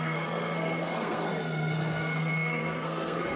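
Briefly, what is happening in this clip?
Royal commercial upright vacuum cleaner running on carpet.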